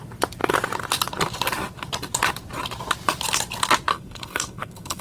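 Scissors snipping through a thin plastic water bottle, the plastic crinkling and crackling as it is cut and turned in the hand; an irregular run of sharp snips, several a second.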